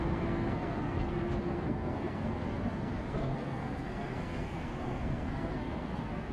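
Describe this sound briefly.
Steady heavy road traffic at an intersection: diesel truck engines, including a tipper truck and trailer, pulling through among passing cars, with constant tyre and road noise.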